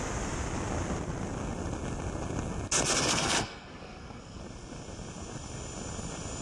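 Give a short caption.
Ka-52 attack helicopter's rotors and engines running loud and steady, heard from a camera mounted on the fuselage, with wind noise on the microphone. The sound shifts abruptly several times.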